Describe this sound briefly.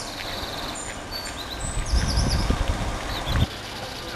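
Songbirds singing in the surrounding scrub.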